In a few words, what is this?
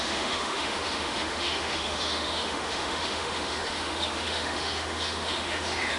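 birds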